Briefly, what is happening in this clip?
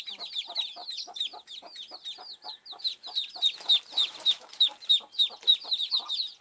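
A brood of Muscovy ducklings peeping without pause, a dense chorus of short, high peeps.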